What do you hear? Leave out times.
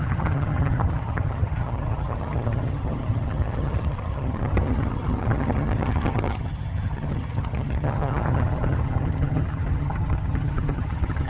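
Wind buffeting the microphone of a camera on a moving mountain bike.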